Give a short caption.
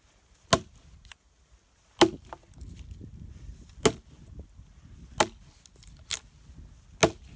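An axe chopping into a dead log, knocking out wood chips.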